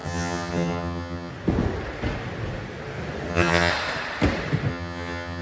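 Skateboard wheels rolling on a smooth skatepark floor and ramp with a low, steady rumble, broken by a series of sharp clacks and knocks from the board, the loudest a little past halfway.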